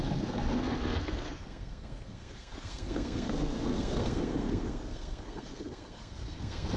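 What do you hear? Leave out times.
Wind rushing over an action camera's microphone on a fast descent of a ski slope.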